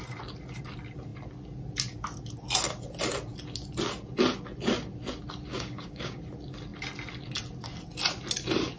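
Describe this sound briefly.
Close-up crunching and chewing of fried hot-Cheetos-breaded seafood dipped in nacho cheese: irregular crisp bites and crunches that come in clusters, with softer chewing between them.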